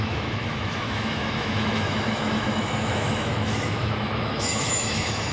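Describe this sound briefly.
Container wagons of a long freight train rolling past: steady wheel-on-rail running noise.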